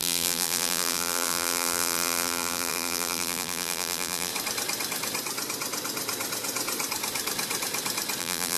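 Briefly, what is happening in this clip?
Homemade steam engine running fast, chuffing in a rapid, even beat under a hiss of escaping steam.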